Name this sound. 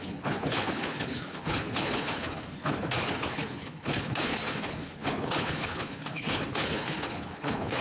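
wire netting machine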